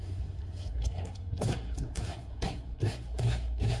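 Bristle brush swept briskly, giving a run of short scratchy rubbing strokes, about two or three a second, that start about one and a half seconds in, over a low steady hum.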